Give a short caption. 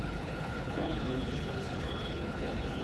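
A loud, steady rumbling noise with a faint steady whine over it, like a passing train or a large machine running.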